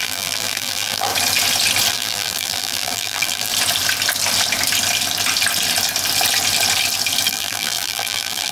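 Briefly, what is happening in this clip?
Bone-in beef short ribs (kalbi) deep-frying in hot oil.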